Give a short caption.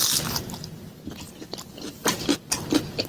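A person chewing and crunching food eaten by hand, with many small clicks and a few louder stretches of crunching spread through.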